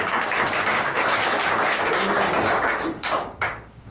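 A church congregation applauding, many hands clapping at once after a sung hymn, dying away about three seconds in with a few last separate claps.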